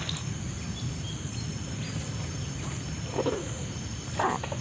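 Steady high-pitched chorus of insects chirring, over a low rumble, with two short sounds about three and a half and four and a half seconds in.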